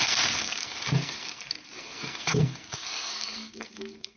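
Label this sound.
handling noise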